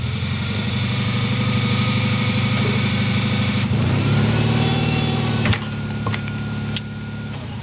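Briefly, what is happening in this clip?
Volkswagen 40 hp air-cooled flat-four engine running a log splitter, its pitch sagging and recovering several times as it takes load. A few sharp knocks come through over it.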